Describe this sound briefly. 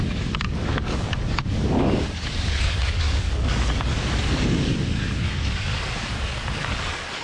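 Wind buffeting an action camera's microphone at skiing speed, with the hiss and scrape of skis on chopped snow, surging and easing with each turn.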